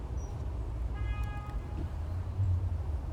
Anderlecht, Belgium - Quiet by the community garden
In this part of Brussels one walks thought a fast changing succession of sonic places, streets, hidden cul-de-sacs, closed gardens, cobbles, open spaces and busier. This one of the quietest spots. Even the gravel of the path makes little sound when you walk.
15 October 2016, 16:25